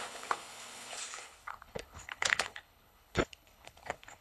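Metal oil paint tubes clicking and crinkling against each other as a hand rummages through a plastic tub of them, followed by a few soft, separate knocks as tubes are set down on canvas. Faint throughout.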